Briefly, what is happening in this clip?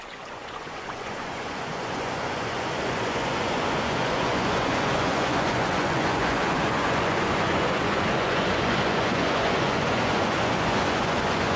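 Rushing water of a rocky mountain stream cascading over boulders.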